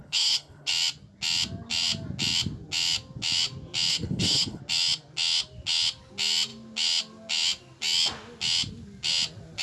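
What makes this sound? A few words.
shrike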